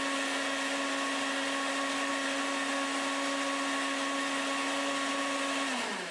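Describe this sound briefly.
Electric mixer-grinder (mixie) churning yogurt, sugar, water and mint leaves into lassi: a few light knocks as the jar is handled.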